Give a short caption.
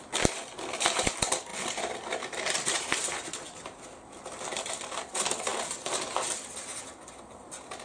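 Paper scissors cutting through folded tracing paper in a run of snips, with the stiff paper crinkling as it is turned, and a few sharp clicks of the blades.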